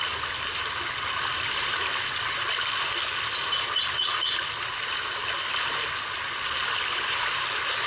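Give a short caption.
Steady rushing of flowing water. Short clusters of high chirps break through it a few times.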